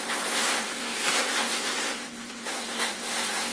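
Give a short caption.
Cardboard box flaps handled and pulled open.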